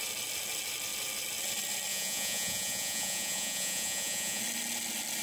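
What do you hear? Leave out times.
Lego Technic W12 engine model driven by an electric motor, its motor and plastic mechanism running with a steady high whine.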